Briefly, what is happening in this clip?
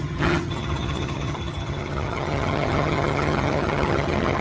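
Tractor engine sounds, running and revving, that change abruptly several times as one clip cuts to the next.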